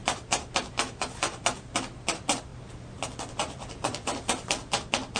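Rapid, irregular clicking, about five sharp clicks a second, with a quick typing-like rhythm.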